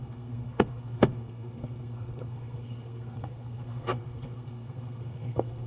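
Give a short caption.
Cardboard carton being handled and pried open by hand: a handful of sharp taps and knocks of hands and flaps against the box, over a steady low hum.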